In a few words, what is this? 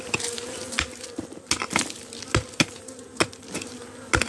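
digging tool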